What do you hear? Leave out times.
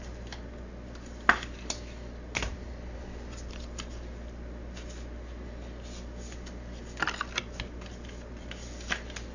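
Trading cards being handled and slid into rigid plastic toploaders: scattered light plastic clicks and taps with soft sliding, and a handful of sharper clicks.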